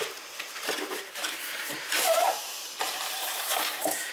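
Retail camera-box packaging being handled and opened on a wooden tabletop: rustling and scraping, with a louder squeaky scrape about two seconds in.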